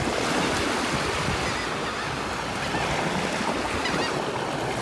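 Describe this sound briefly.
Small waves breaking and washing up onto a sand beach, a steady rush of surf.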